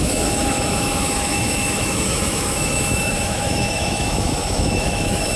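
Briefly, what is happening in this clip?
Airbus airliner's jet engines running: a loud, steady rush of noise with a high whine held at a constant pitch.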